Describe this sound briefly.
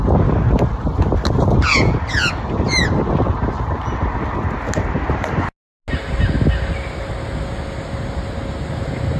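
Australian magpie giving sets of short, falling calls as it swoops at a cyclist, over steady wind and riding rumble on the microphone.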